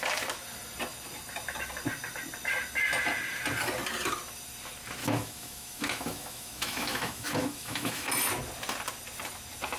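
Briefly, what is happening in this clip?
Workbench handling sounds: paper rustling and scattered small clicks and knocks of tools and parts being moved about.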